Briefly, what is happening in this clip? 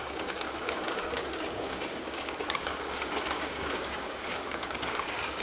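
Model freight train, a Freightliner diesel locomotive hauling container wagons, running past on layout track. It makes a faint rumble of wheels on rail with many small irregular clicks, swelling slightly as it passes.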